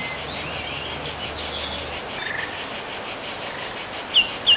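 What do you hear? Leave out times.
Steady high insect chirring.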